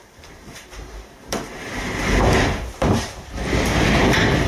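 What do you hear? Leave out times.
Chipboard floor panels being handled and stacked on edge against a wall: a series of irregular wooden scrapes, knocks and thuds as the boards are lifted, set down and slid against each other.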